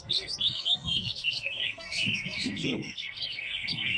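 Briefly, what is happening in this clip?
Many caged songbirds singing at once, a dense, unbroken chorus of high chirps and trills, with people's voices murmuring underneath.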